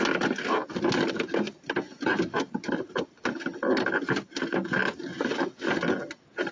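Cardboard-and-plastic action-figure packaging being opened and handled: irregular crackling clicks and rustles as the plastic tray is worked out of the box.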